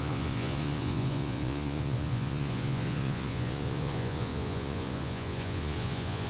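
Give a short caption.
A motor vehicle engine idling steadily, a low hum over general street traffic noise.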